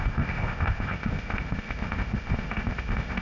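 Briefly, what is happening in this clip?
Quick irregular clicks and knocks over a low rumble from a camera rig strapped to a walking dog: the dog's steps on the pavement and the rig jostling on its harness.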